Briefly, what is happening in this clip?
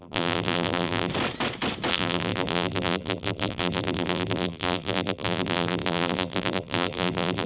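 Machine gun firing at close range in rapid automatic bursts.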